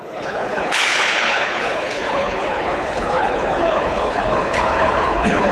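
A starter's pistol fires once about half a second in, a sharp crack echoing through a large indoor track hall. A steady hubbub from the crowd follows.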